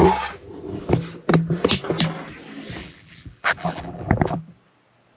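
Handling noise from a camera being picked up and moved: a loud rustle at the start, then a series of short knocks and clicks.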